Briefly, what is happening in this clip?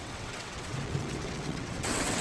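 Heavy rain pouring.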